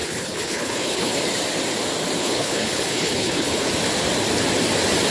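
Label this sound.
sea waves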